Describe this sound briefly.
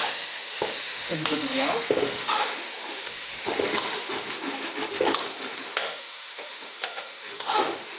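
Raw chicken pieces sizzling as they go into hot oil and masala in a metal pot, a steady frying hiss.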